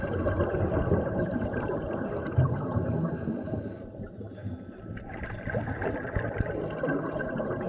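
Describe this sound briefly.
Underwater ambience of a scuba dive.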